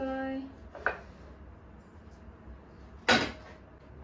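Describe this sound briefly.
A metal loaf tin knocking on a countertop as a baked loaf is turned out of it onto a wire cooling rack.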